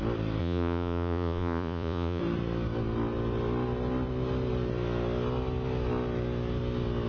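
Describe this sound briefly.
Motorcycle engine running hard and continuously.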